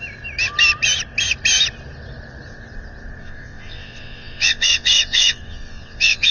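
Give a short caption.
Osprey calling in bouts of rapid, high whistled chirps.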